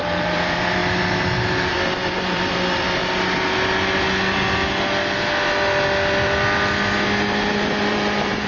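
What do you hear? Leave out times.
BMW K1200S inline-four motorcycle engine running under way.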